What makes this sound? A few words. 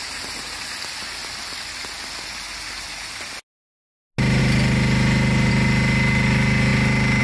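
motor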